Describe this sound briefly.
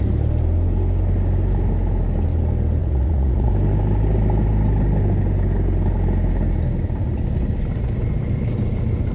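Light single-engine piston airplane's engine and propeller at low taxi power, heard inside the cockpit.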